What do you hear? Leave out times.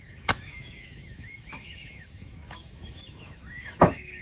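Small birds chirping and twittering on and off in the background.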